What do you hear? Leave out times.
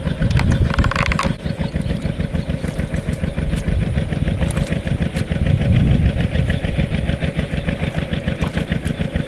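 A small engine runs steadily at idle, an even rapid pulsing throughout. A few louder thuds and scrapes come through it from a hoe chopping into mud.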